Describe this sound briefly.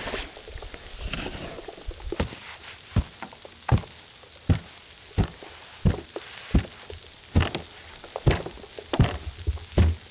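Rustling of gear being handled.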